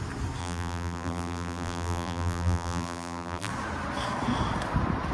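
Wind on the phone's microphone outdoors: a low, uneven rumble with a faint hiss above it.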